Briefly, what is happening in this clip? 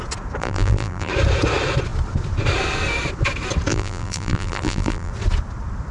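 Scattered clicks, taps and knocks of hand work as screws are worked out of a window screen cover by reaching through a drawer.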